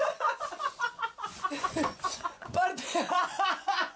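Young people laughing hard, in short broken bursts with brief gaps between them.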